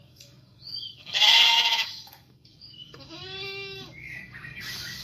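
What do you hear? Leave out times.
Sheep bleating at a feed trough.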